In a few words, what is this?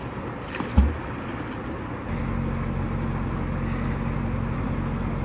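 engine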